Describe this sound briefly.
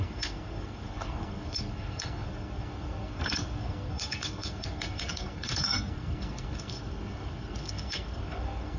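Shell of a boiled egg cracking and crackling as it is peeled by hand: scattered sharp clicks.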